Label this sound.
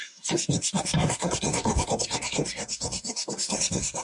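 eraser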